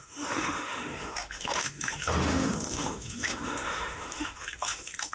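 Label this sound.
wet paste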